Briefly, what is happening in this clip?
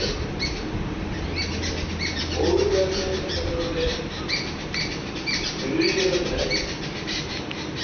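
Birds calling in the trees.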